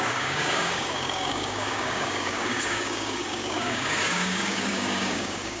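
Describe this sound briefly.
Off-road 4x4 engine revving up and down again and again while crawling over rocks in a gully, the pitch rising and falling with each push of throttle. People talk in the background.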